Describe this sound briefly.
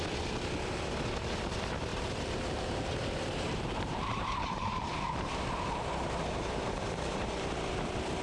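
Race kart engine running hard and continuously, its pitch rising and falling again and again as it accelerates and backs off, over a steady rush of noise.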